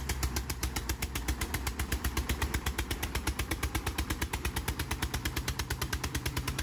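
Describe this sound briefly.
Diesel tractor engines working hard under heavy load in a tug-of-war.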